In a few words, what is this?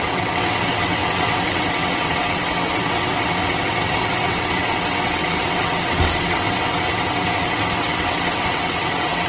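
band sawmill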